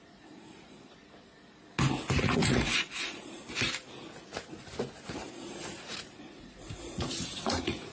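Handling noises as small objects are moved about by hand: after a quiet start, a burst of knocking and rustling about two seconds in, then scattered light clicks and taps.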